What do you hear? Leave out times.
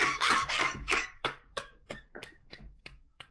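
A man laughing hard.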